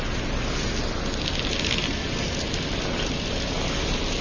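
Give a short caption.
Steady faint background hiss of room tone, with a few faint clicks.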